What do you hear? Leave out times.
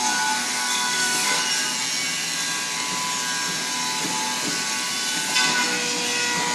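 Woodworking machinery running steadily, with a whine of several steady tones over a noisy hiss.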